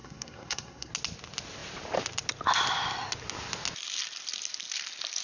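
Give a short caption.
Wood campfire crackling, with many irregular sharp pops.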